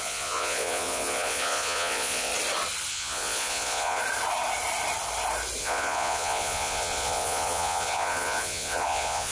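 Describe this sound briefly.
Garden hose spray nozzle jetting water onto plastic toys: a steady hiss of spray with water splashing and drumming on hollow plastic.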